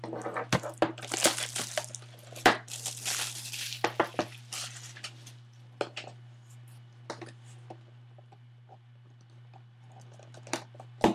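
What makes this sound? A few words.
shrink wrap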